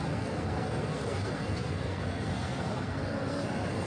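Steady road traffic noise from passing cars and motorbikes, an even background rumble with no distinct events.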